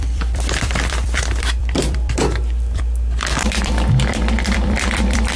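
Plastic zip-top bag crinkling and rustling in irregular crackles as raw chicken pieces are put into it and the bag is squeezed to work in the soy sauce and sake marinade.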